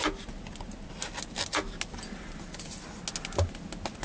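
Kitchen knife chopping a carrot into rounds on a plastic cutting board: irregular sharp taps of the blade striking the board, one louder than the rest near the middle. A brief rustle near the end.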